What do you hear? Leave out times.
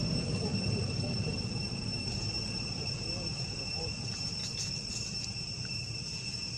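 Steady high-pitched drone of insects, one unbroken tone with a fainter higher overtone.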